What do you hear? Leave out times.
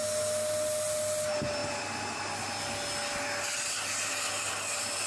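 Vacuum cleaner running: a steady motor whine under rushing suction air.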